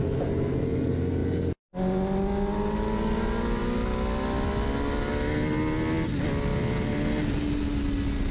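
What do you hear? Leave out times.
Sport motorcycle engine under way at speed, with wind rush.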